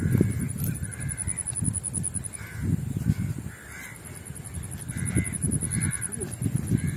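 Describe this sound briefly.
Crows cawing again and again, over louder irregular low rustling and knocking noise.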